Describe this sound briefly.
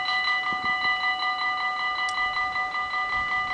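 Dutch level-crossing warning bell ringing in rapid, even pulses as the crossing activates and its barriers lower.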